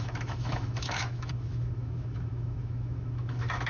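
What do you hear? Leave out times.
Socket wrench on an extension working spark plugs out of an air-cooled VW engine.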